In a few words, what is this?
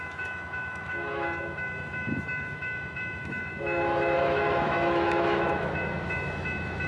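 train horn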